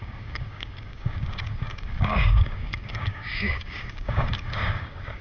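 Skis running through deep powder snow, with snow spraying over the helmet camera and wind rumbling on the microphone; it comes in surges, loudest about two seconds in.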